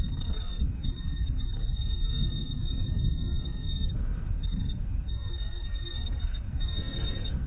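Handheld metal-detecting pinpointer sounding a steady high-pitched tone that breaks off and comes back several times as the probe is moved over a target in the sand, over a low rumble of wind on the microphone.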